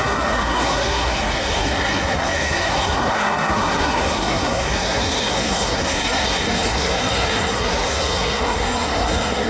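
Airliner engines running: a steady, loud rumble with thin constant whining tones over it.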